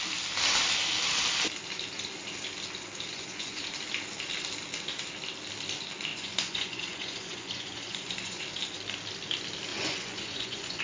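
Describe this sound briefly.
Chicken 65 pieces deep-frying in hot oil, sizzling steadily, with a few sharp knocks of the spatula against the pan as the fried pieces are lifted out.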